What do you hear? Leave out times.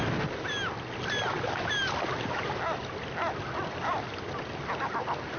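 Gulls calling.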